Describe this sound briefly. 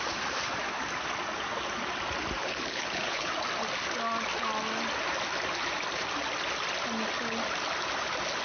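Small rocky woodland stream running over stones and trickling into a pool: a steady rush of flowing water.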